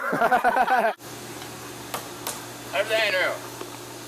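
A loud burst of excited voices that cuts off abruptly about a second in, followed by a steady low hum with a brief shout about three seconds in.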